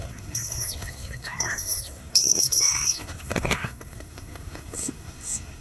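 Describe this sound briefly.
Small birds calling.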